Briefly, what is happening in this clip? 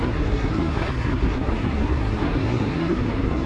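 Wind rushing over the microphone over the 2022 Kawasaki KLR 650's single-cylinder engine running steadily at cruising speed.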